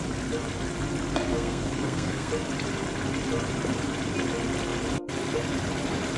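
Chicken simmering in a thin chili-spice sauce in a pan, a steady bubbling hiss with a metal spoon stirring through it. The sound cuts out for an instant a little after five seconds in.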